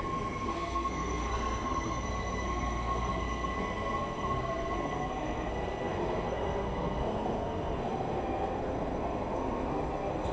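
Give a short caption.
Washington Metro train at a station platform.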